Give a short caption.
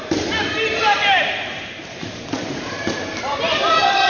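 Dodgeballs thudding and bouncing off the gym floor and players in a fast exchange, with several sharp impacts. Over them, players call and shout high and loud.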